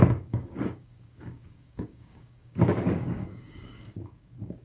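Fingers rubbing and pressing a vinyl decal down onto the hard plastic shell of a football helmet: scuffing and squeaking handling noise, with a sharp knock at the start and a longer rub about three seconds in.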